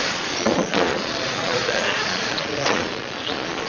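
Radio-controlled electric touring cars racing on an indoor carpet track: motors whining as the cars pass, with a few sharp knocks.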